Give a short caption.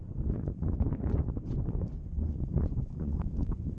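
Wind buffeting a GoPro's microphone, heavy and rumbling throughout, with the hoofbeats of a horse being ridden along a grassy track.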